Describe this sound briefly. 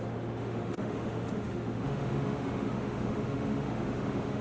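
Steady low electrical hum with hiss from a bench power supply driving an electroplating bath.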